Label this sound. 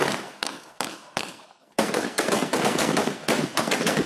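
gunfire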